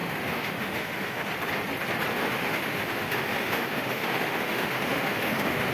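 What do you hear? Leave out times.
Steady rain falling on wet pavement and puddles: an even hiss with no separate hits.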